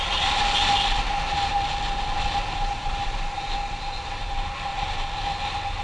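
Motorcycle on the move at a steady speed: the engine runs with a steady high tone over rumbling wind noise on the microphone.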